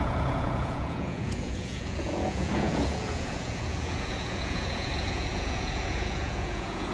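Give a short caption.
Heavy diesel trucks running, with a steady low engine rumble that changes as the scene cuts.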